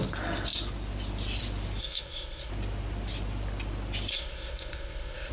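The plastic housing and metal screw base of a dismantled LED bulb being handled and set down on a table: a few scattered small clicks and taps, the sharpest right at the start.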